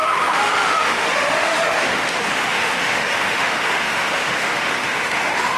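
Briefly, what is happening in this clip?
Audience applauding steadily, with a few cheers rising over the clapping.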